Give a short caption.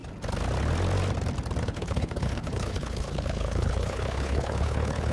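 Propeller aircraft's piston engine running.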